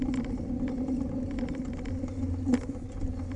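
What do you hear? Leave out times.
Full-suspension 29er mountain bike being ridden along a trail: a steady rolling noise with scattered clicks and rattles from the bike over bumps.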